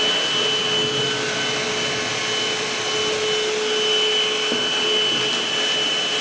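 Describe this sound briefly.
Novete Wet & Dry battery handheld vacuum cleaner running steadily with a constant whine while sucking small loose debris off a hard tabletop, with a few sharp ticks.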